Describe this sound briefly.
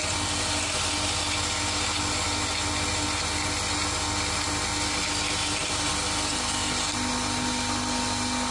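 Grinder motor running with a steel woodturning chisel held against its stone wheel: a steady hum under a continuous grinding hiss, as a 45-degree bevel is ground onto the chisel's tip.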